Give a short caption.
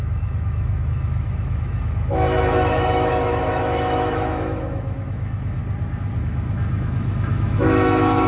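Diesel locomotive air horn on an approaching freight train sounding two long blasts.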